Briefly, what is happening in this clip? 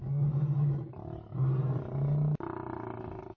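Male lions snarling and growling at one another over a carcass.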